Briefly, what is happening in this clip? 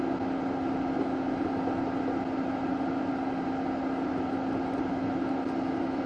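Steady hum of a small electric fan.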